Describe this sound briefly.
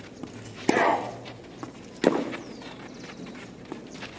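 Tennis rally on a clay court.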